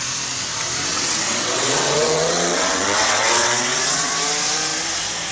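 Ferrari sports car engines accelerating past, the engine note rising in pitch from about a second in and fading near the end.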